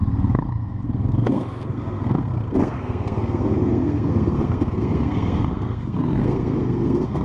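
GasGas enduro dirt bike engine revving up and down continuously as it is ridden over rough trail, with a few sharp knocks and clatter from the bumps.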